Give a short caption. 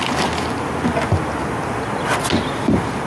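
Plastic barrels knocking and thudding against a canoe as they are set into its barrel slots: a few light knocks.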